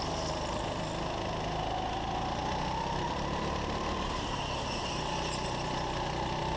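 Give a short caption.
Go-kart engine running hard from the driver's seat, its pitch rising and falling as the throttle opens on the straights and eases through the corners.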